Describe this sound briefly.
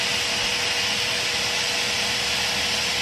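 Pet power dryer (high-velocity blower) running steadily: a continuous rushing hiss with a constant motor hum underneath.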